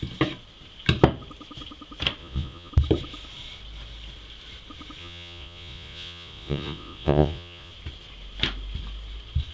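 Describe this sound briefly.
Wooden rolling pin working a round of dough on a floured wooden board: about eight scattered knocks and thumps as the pin is pushed, lifted and set down, with short rattling runs as it rolls, over a steady background hiss.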